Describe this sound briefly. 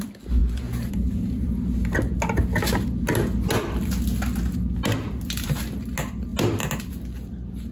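Several sharp knocks and clicks, spaced irregularly, as the van's rear bumper cover is handled and pressed into place.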